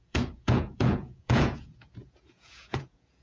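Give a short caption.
Dull knocks and thumps of a sketchbook being handled and pressed flat on a surface.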